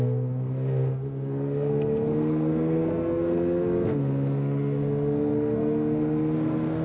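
Tuned Volkswagen Golf 6 GTI engine accelerating hard, its pitch climbing steadily through each gear. Its pitch drops abruptly at quick gearbox upshifts right at the start, about four seconds in and just before the end.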